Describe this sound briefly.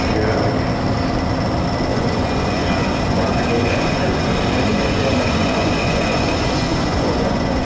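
A wood lathe running with a steady hum while a turning tool cuts the spinning wooden vase blank.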